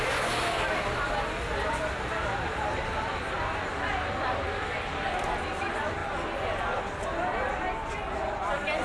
berlin, sonnenallee: vor o tannenbaum - the city, the country & me: in front of pub o tannenbaum
traffic noise, noise from inside the pub and a short intervention by francesco cavaliere
the city, the country & me: june 7, 2012